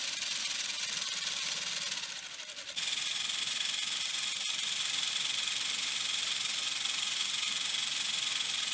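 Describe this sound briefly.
Homemade PVC gearbox and engine model running, its plastic gears and shafts whirring and rattling. It starts suddenly. The pitch rises and falls, with three brief dips.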